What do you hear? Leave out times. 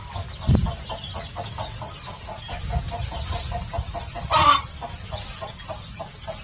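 Chickens.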